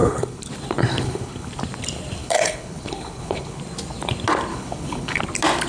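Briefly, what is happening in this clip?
Close-up eating sounds of soft chocolate pudding with vanilla custard: wet mouth smacking and chewing, with scattered sharp clicks, some from the metal spoon tapping and scraping the plate.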